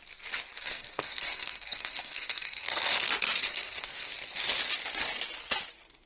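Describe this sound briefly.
Clear plastic wrapping crinkling and crackling as hands handle it and pull it back, in irregular bursts.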